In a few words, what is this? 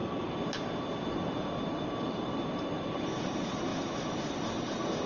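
factory machinery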